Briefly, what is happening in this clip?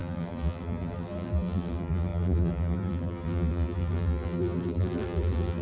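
Car running at low speed, heard from inside the cabin: a steady low rumble of engine and tyres.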